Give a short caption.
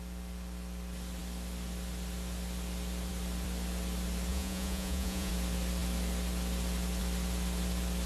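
Steady electrical mains hum under a layer of hiss, slowly growing louder.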